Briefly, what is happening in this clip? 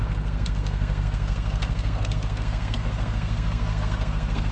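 Diesel engine of a Thaco truck heavily loaded with acacia logs, running steadily as the truck moves slowly over cut brush.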